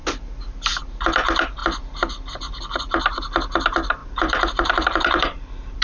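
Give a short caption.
Typing on a Verne custom mechanical keyboard fitted with lubed Durock Alpaca linear switches and GMK keycaps.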